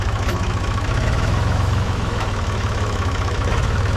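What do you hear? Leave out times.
Fiat Someca 500 tractor's diesel engine running steadily while plowing.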